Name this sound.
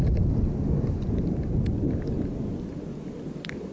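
thunder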